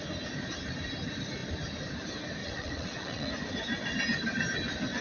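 Loaded coal hopper cars of a freight train rolling past, a steady rumble of wheels on rail with faint, wavering high-pitched wheel squeal.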